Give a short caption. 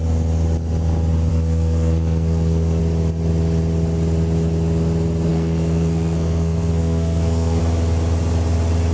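Piston engine and propeller of a single-engine high-wing light aircraft droning steadily in cruise, heard from inside the cabin.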